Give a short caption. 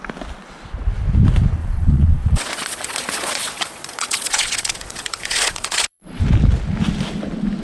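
Crunching and rustling of someone moving through snowy brush, with scattered low thumps.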